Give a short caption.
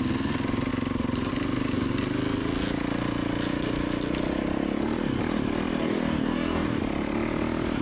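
Yamaha dirt bike engine running close up while riding a dirt trail, its pitch rising and falling with the throttle.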